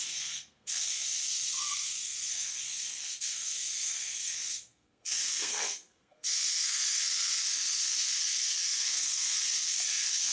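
Paint spray gun hissing as clear coat is sprayed, in four trigger pulls that start and stop sharply: a short one, a longer one of about four seconds, a brief one, then a long pass of about five seconds.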